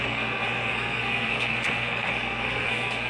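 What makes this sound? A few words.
hum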